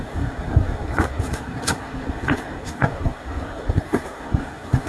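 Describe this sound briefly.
Kitchen knife chopping tomato on a bamboo cutting board.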